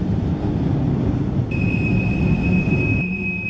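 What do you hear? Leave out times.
Loaded freight gondola cars carrying pipe rolling past with a steady rumble of steel wheels on rail.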